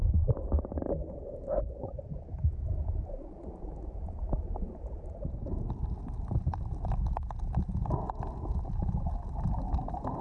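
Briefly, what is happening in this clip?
Water sloshing and splashing against a camera at the sea surface.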